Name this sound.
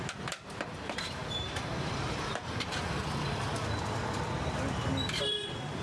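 cooking utensils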